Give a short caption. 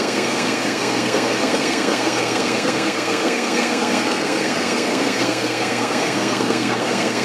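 Sliding-table panel saw running steadily, its motor and spinning blade making a constant hum and whirr while it is not in a cut.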